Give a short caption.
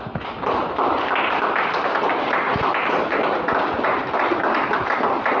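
A congregation applauding.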